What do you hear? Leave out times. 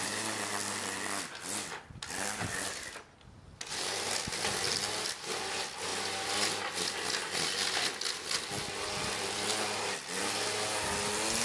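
Cordless string trimmer (weed wacker) running and cutting tall grass, its motor hum wavering in pitch under a patter of ticks.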